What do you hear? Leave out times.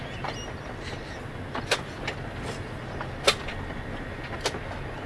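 Loaded sugar cane bins of a narrow-gauge cane train rolling past: a steady low rumble of wheels on rail with a few sharp metallic clanks.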